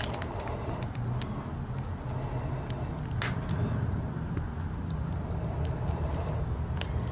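Low steady rumble with scattered faint clicks and crackles, about a dozen, the sharpest one about three seconds in.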